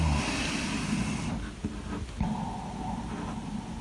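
Fineliner pen drawing on paper: a soft scratchy stroke lasting about a second and a half, with a low bump at the very start and a sharp tap a little past halfway.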